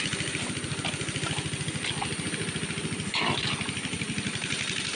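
A small engine running steadily at an even, fast pulse, with the short sound of a spade cutting into wet soil about three and a half seconds in.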